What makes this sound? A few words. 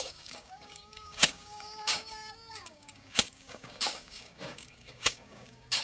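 hand tool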